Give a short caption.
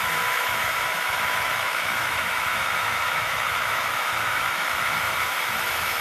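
Corded rotary hammers hammer-drilling into concrete slabs: a loud, steady rattling drone with a motor whine.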